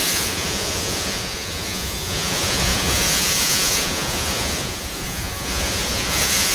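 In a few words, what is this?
steam locomotive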